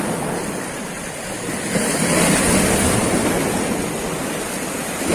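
Sea waves washing against the rocks of a stone jetty, surging and easing about every three seconds.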